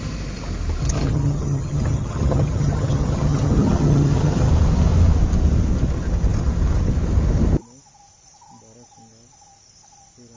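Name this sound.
vehicle engine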